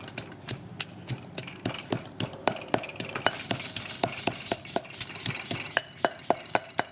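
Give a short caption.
Stone pestle pounding sliced lemongrass in a granite mortar.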